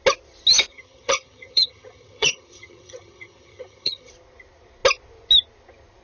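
Peregrine falcon giving short, sharp calls, one every half second or so with a short pause midway, over a faint steady hum.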